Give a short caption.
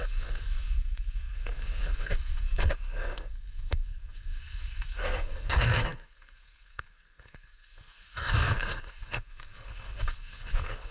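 Scraping, rustling and knocking of a caver crawling over rock, gravel and dry leaf litter, with clothing and gear rubbing against the rock.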